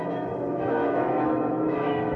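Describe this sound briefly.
Peal of the Onze-Lieve-Vrouwekerk's five historic swinging bronze bells (cast 1446–1689, tuned E-flat, B-flat, A, G, G-flat), ringing together with overlapping, unmetered strokes. The big bourdon is not ringing.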